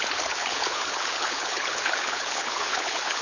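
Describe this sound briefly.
Small rocky stream cascading over boulders, a steady rushing of water with no let-up.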